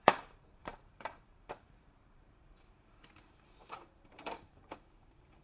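A string of sharp clicks and knocks, about eight, irregularly spaced, the loudest about a third of a second in.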